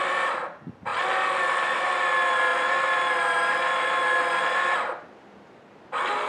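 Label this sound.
pottery wheel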